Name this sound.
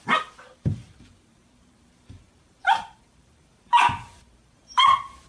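dog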